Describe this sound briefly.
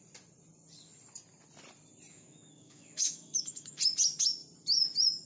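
Caged kolibri ninja (van Hasselt's sunbird) calling.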